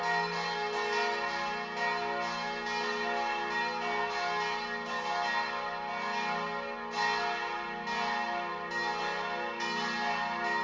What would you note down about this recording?
St. Isztvan Basilicas bells recorded from the window at the fourth floor of adjacent building.